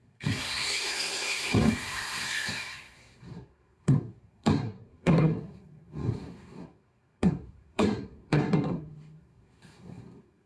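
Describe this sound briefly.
A drill driving screws into 1/4-inch cement backer board.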